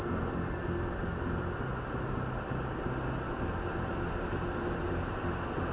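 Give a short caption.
Steady road and engine rumble inside a Mercedes car's cabin at motorway speed, with a few faint ticks.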